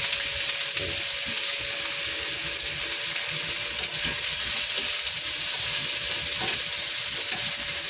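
Whole shell-on shrimp and a crab sizzling in a hot pan as they are turned with a wooden spatula: a steady high hiss.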